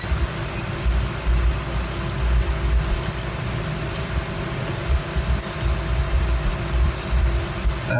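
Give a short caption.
Small, sharp metallic clicks and clinks, scattered and irregular, as the brass terminal screws and plastic parts of a 30-amp twist-lock plug are handled while wires are fitted into it. A steady low hum runs underneath.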